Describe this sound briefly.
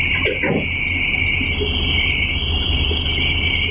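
A large Tata Hitachi hydraulic excavator working.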